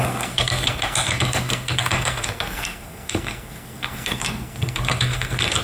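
Typing on a computer keyboard: a run of quick key clicks, a short pause about three seconds in, then more keystrokes.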